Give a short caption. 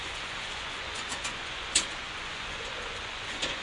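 Steady hiss of rain falling.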